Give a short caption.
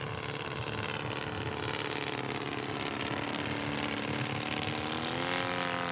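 Combustion engine of a scale RC Fokker D.V biplane running in flight, a steady buzz whose pitch slides slowly up and down.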